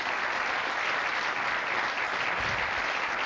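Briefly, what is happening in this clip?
Studio audience applauding, a dense, steady patter of many hands clapping.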